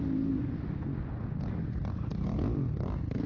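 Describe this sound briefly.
Motocross dirt bike engine heard from on board while racing, its revs rising and falling constantly as the throttle is worked through the track.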